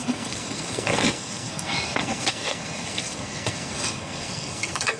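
Scattered sharp knocks and clicks over a steady hiss, the sounds of cooking at an open wood fire.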